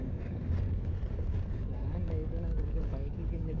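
Airliner cabin noise on the runway after landing: a loud, steady low rumble of the jet engines and the wheels rolling along the runway, heard through the cabin, with faint voices of other passengers.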